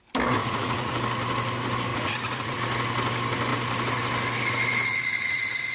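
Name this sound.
lathe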